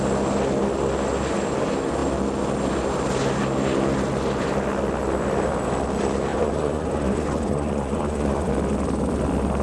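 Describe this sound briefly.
Eurocopter AS350 helicopter's turbine and three-blade main rotor running loud and steady as it lifts off.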